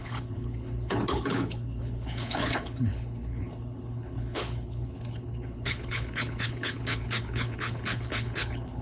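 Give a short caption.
A steady low hum with a few scattered knocks and scrapes.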